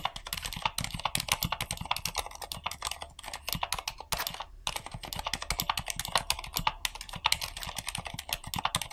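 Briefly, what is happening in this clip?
Typing on a Durgod Hades 68 aluminium 65% mechanical keyboard fitted with Cherry MX Silent Red linear switches, which are dampened, and thin ABS keycaps.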